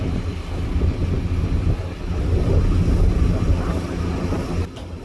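Ferry boat's engines running with a steady low rumble, mixed with wind buffeting the microphone; the noise drops away suddenly about four and a half seconds in.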